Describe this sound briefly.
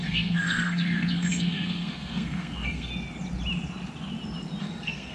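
Wild songbirds singing: a mix of chirps and fast trills of quick down-slurred notes, over a steady low hum.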